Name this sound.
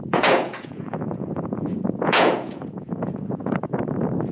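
gunshot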